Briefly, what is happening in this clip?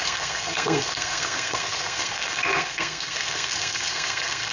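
Whole fish coated in cornmeal and breadcrumbs deep-frying in hot vegetable oil in a wok: a steady bubbling sizzle with scattered crackles and a few sharper clicks as metal tongs move the fish.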